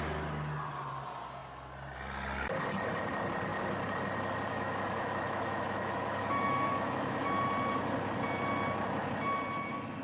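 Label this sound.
wheel loader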